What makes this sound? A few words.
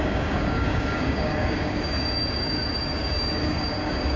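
freight train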